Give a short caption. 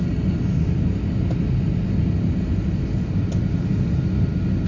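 Steady low rumble inside an airliner cabin as the jet taxis slowly toward its gate.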